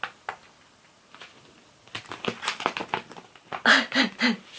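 Paper rustles and light taps of a hardback book being handled as its paper dust jacket is slid off. About four seconds in there is a short breathy laugh, followed by a sliding paper rub near the end.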